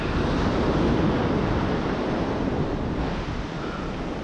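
Ocean surf breaking and washing up a sandy beach, a steady rushing wash, with wind buffeting the microphone.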